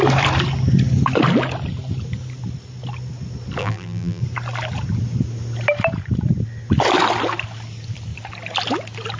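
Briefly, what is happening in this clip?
Hooked fish thrashing at the surface in shallow water, irregular splashes and sloshes as it is played on the line.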